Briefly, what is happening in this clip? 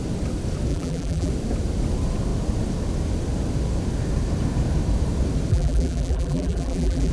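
Steady low rumble of wind buffeting the camera's microphone.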